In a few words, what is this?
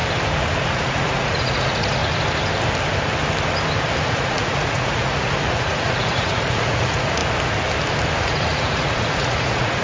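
ambience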